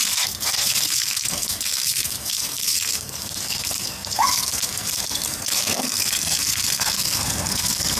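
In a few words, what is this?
hose water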